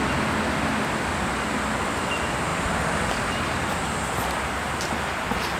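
Steady outdoor background noise, an even hiss like wind or air, with a few faint light clicks in the second half.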